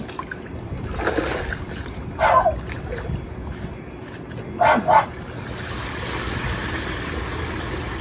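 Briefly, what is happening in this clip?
Water trickling and splashing.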